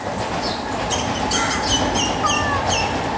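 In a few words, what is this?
cat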